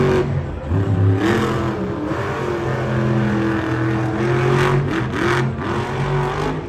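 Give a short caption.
Monster truck's supercharged V8 revving hard, its pitch climbing in quick rises.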